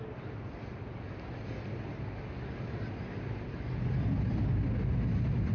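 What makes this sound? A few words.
rumble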